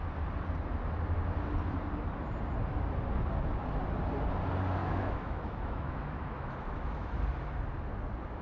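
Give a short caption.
City street traffic: cars running and passing close by, a steady wash of tyre and engine noise with a low engine rumble underneath, swelling a little at times.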